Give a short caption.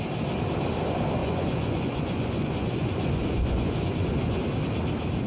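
A dense chorus of crickets chirping, a steady high-pitched trill with rapid, even pulsing.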